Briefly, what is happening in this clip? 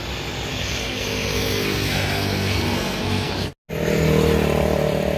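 Passing highway traffic: heavy diesel trucks carrying motorcycles drone past, and motorcycle engines buzz by close at hand.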